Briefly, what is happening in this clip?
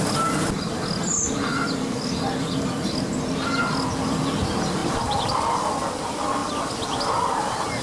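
Outdoor garden ambience: a steady quiet background with scattered short, high chirps and a few brief mid-pitched notes.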